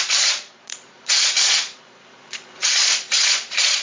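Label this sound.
impact driver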